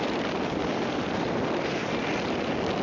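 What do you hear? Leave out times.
Boeing 737-800's two CFM56-7B jet engines running steadily at idle while the airliner stands on the runway before take-off. It is an even roar with no spool-up, mixed with wind on the microphone.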